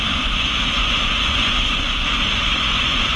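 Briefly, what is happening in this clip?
Steady wind rush on the microphone of a camera riding on a moving cruiser motorcycle, with the bike's engine and tyres rumbling low underneath.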